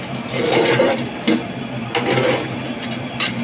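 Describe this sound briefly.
A metal spatula and ladle scraping and clinking against a large iron wok as pointed gourds in mustard gravy are stirred, in irregular strokes with a few louder scrapes.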